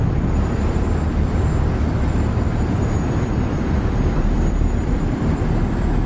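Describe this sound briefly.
Fire apparatus diesel engines idling steadily.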